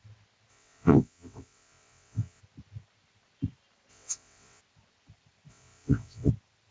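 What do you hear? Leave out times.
Soft, irregular low thumps and knocks coming through a video-call line.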